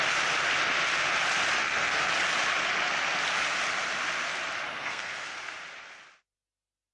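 Audience applause, a dense steady clapping that fades out gradually and stops about six seconds in.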